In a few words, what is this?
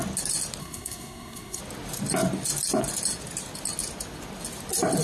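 knitting needles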